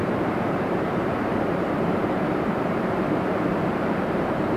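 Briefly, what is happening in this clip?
Steady, unchanging background noise of an underground subway station, with no distinct clicks, announcements or train passes.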